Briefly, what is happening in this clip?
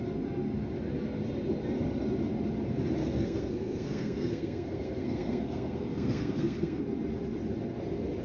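A long passenger train of stainless-steel coaches rolling past on the track, with a steady rumble of wheels on rails and some clickety-clack over the rail joints.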